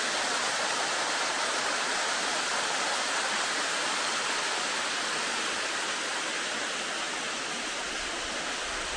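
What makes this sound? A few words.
weir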